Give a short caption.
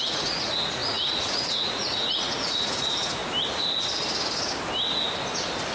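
Birds chirping in a forest ambience.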